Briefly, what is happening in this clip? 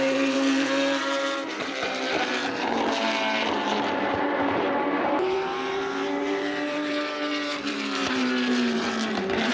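Tiga GC289 Group C2 race car's Ford Cosworth DFL V8 running hard on track. Its pitch repeatedly climbs under acceleration and drops back through gear changes and braking as the car passes.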